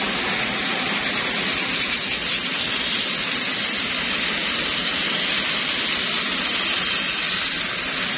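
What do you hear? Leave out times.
Several battery-powered toy trains running on plastic track: a steady whir of small electric motors and gears with a high motor whine and the rattle of wheels on the track. The sound drops slightly in level a little after the two-thirds mark.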